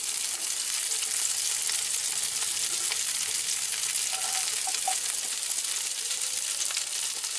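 Fluke (summer flounder) fillets frying skin side down in a cast-iron skillet: a steady sizzling hiss.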